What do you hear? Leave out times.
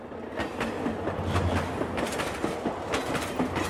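Model train running on the layout's track, a steady rumble with a run of clicks as the wheels pass over the rail joints.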